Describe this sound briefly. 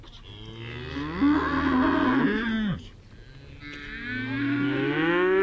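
Cattle mooing: four drawn-out moos one after another.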